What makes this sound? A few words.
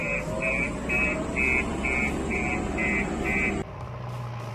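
reversing beeper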